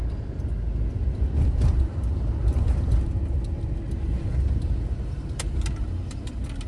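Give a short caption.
Car ride heard from inside the cabin: a steady low rumble of engine and road noise.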